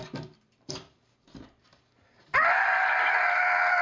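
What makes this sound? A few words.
scream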